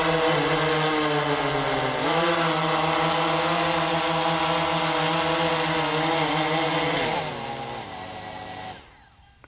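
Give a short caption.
DJI Phantom 3 Professional quadcopter's four propellers buzzing steadily as it hovers a few feet up and settles onto grass, the pitch shifting a little as it moves.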